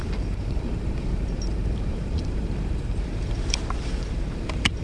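Fishing boat's engine running with a steady low rumble, with wind on the microphone. A few light clicks come near the end.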